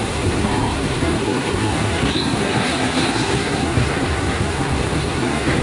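Waterfall and weir cascade rushing into a pool, a loud steady wash of water noise, with a faint short rising whistle about two seconds in.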